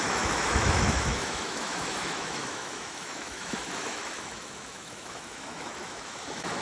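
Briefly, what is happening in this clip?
Sea surf washing on a beach, with wind gusting over the microphone.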